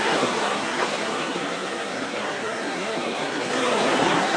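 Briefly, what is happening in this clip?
Ocean surf: waves breaking and washing in.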